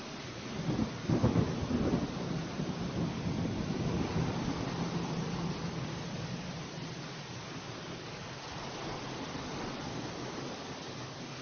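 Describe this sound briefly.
Steady rain with thunder.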